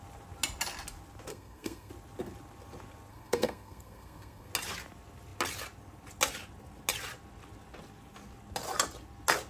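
Metal wok spatula scraping and clanking irregularly against an aluminium wok while stir-frying offal and shallots, about a dozen knocks, over a low sizzle of the simmering sauce.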